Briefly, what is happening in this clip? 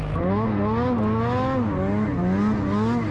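Ski-Doo snowmobile engine revving up and down constantly as the rider works the throttle through deep powder.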